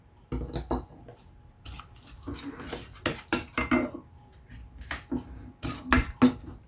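Stainless steel spoon scraping and clinking against a stainless steel pot and a plate, in irregular strokes starting about half a second in, as mashed star gooseberry pulp in sugar syrup is scraped into the pot and stirred.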